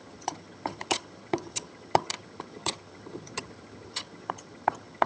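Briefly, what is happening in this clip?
Metal tweezers clicking against small metal lock key pins and a plastic pin tray as the pins are pushed into place: a string of sharp, irregular little clicks, about twenty in all.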